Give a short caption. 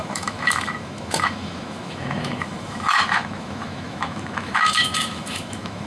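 Metal clinking and rattling of a Triumph Daytona 675's cam chain being worked loose in the engine's chain well, its links knocking against the cases.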